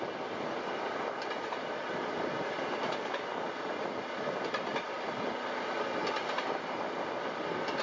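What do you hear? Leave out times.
Motor draisine running along narrow-gauge track: a steady run of engine and wheel noise, with irregular clacks as the wheels cross rail joints.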